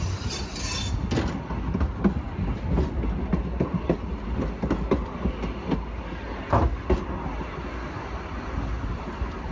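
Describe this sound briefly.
Train carriages rolling slowly over jointed track, with a steady low rumble and irregular knocks and clacks from the wheels.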